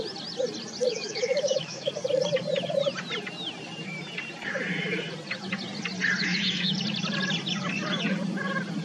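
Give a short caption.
Male black grouse at a spring lek.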